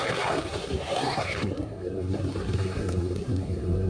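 Steady low wind rumble on the microphone over shallow seawater, with faint splashing and rustling in the first second and a half.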